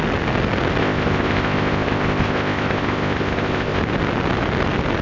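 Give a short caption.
Steady rush of airflow and engine noise from a Zenith CH200 light aircraft in flight, heard from a wing-mounted camera: wind on the microphone over the drone of the propeller-driven engine.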